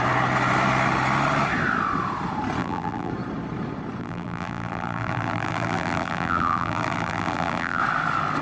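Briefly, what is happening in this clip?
Kubota M6040SU tractor's diesel engine running steadily under load, driving a rotary tiller through wet mud, with high whines that slowly fall in pitch.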